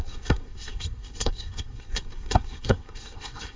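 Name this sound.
cleaver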